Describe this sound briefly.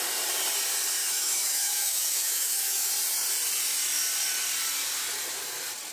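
Makita abrasive chop saw cutting through steel exhaust tubing.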